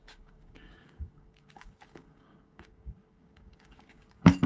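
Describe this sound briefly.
Potting mix being scooped, poured and pressed by hand into a plastic seedling cell tray.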